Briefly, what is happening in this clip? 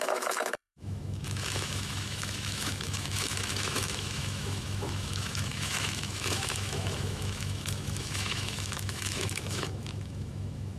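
Slime being squeezed, stretched and pressed by hand, giving bursts of crackling, crinkling and squishing with quieter stretches between.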